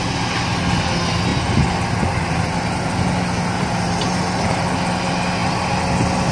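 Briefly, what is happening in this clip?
Case Super L backhoe loader's diesel engine running steadily while the machine digs a trench. A few sharp clicks and knocks sound over it.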